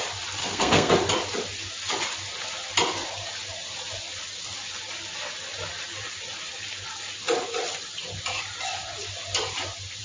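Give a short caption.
Shredded taro strips deep-frying in a wok of hot oil, a steady sizzle.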